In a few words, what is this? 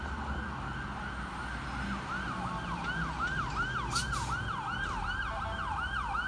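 ambulance siren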